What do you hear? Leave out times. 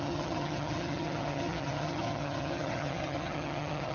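Engine of a crawler-tracked paddy machine running steadily as it works through a flooded rice field.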